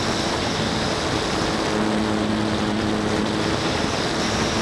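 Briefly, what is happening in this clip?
Calypso RC airplane's motor and nose propeller running at a steady pitch, heard from a camera mounted on the plane in flight, with heavy wind rush over the microphone.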